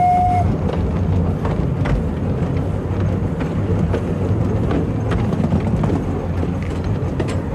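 Miniature steam railway train under way: the locomotive's whistle sounds one steady note that ends about half a second in, then the train runs on with a steady rumble and scattered clicks and knocks from the wheels and carriages.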